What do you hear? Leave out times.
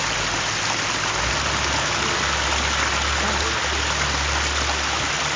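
A small cascade of water spilling over rocks into a river, making a steady rushing and splashing.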